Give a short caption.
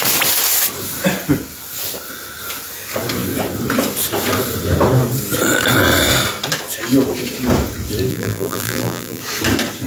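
Low, indistinct voices and murmuring from a standing congregation in a crowded mosque, with no clear words.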